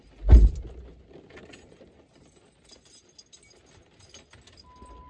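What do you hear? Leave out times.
Keys jangling and clicking inside a car's cabin.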